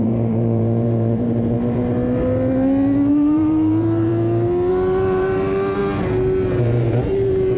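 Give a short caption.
Onboard sound of a BMW S1000RR's inline-four racing engine at high revs under wind rush.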